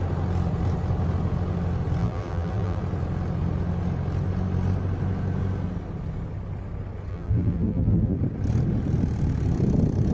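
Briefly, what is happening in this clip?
Mahindra 585 DI Power Plus tractor's four-cylinder diesel engine running while it hauls a fully loaded trolley.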